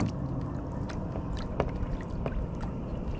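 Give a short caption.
Steady low rumble of a kayak moving across open lake water, with a faint steady hum under it and scattered small clicks and knocks.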